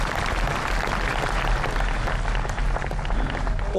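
Crowd applauding, a dense patter of many hands clapping, fairly faint.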